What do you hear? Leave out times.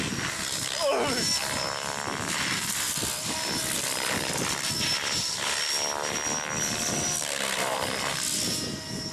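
Radio-controlled helicopter in aerobatic flight: rotor blades and motor whining, the pitch and loudness sweeping up and down as it flips and swoops, over a steady high whine.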